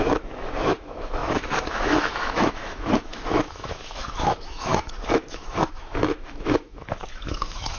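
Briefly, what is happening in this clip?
Close-miked chewing of crushed ice with passion fruit pulp: dense, rapid crunching with a few short lulls.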